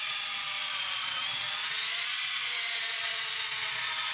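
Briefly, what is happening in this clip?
Heavy electric drill driving a honing tool in a diesel engine's cylinder bore, polishing the bore.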